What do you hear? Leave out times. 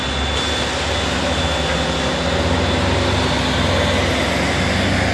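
Bulk cement tanker discharging its load: a steady mechanical drone with a deep hum and a thin high whine.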